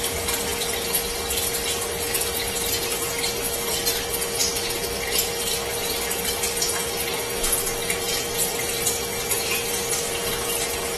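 Steady mid-pitched hum over a hiss, with scattered faint ticks and one sharper click about seven seconds in.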